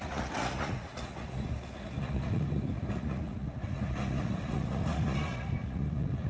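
TECO Line electric streetcar rolling past on its rails: a low rumble with scattered clicks from the wheels on the track.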